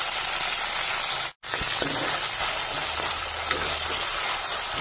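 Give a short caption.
Sliced onions frying in hot oil in a wok: a loud, steady sizzle with occasional taps of the stirring ladle.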